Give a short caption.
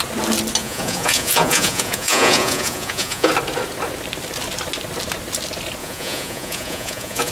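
Scattered sharp clicks and metal knocks from a portable single-burner gas stove as it is handled and lit, including a quick run of several clicks from its igniter. The stove runs on biogas.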